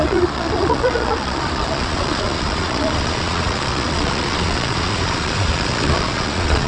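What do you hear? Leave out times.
Steady rush of water.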